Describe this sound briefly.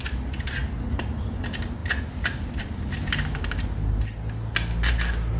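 Repeated sharp clicks and snips of a small hand tool, such as side cutters, working on a plastic light-fitting pod base as its terminals are loosened.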